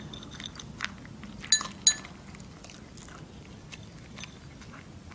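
Toy poodle eating dry kibble from her bowl: a run of small crunches and chewing, with two sharp ringing clinks about one and a half seconds in.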